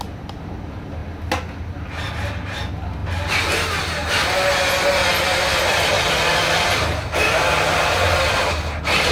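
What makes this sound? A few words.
RC truck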